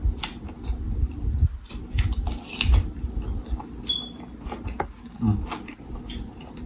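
Close-miked chewing of a mouthful of saucy seafood boil, with wet mouth clicks and smacks and a short hummed "mm" about halfway through.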